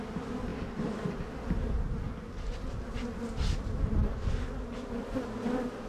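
Many honeybees buzzing as they fly close around the entrance hole of a wooden barrel hive, a continuous hum that swells as individual bees pass near.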